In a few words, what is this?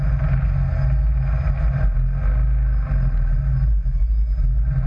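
dune buggy engine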